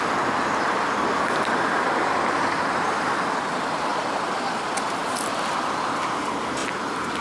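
Steady road traffic noise from a city street, an even rush with a few faint clicks.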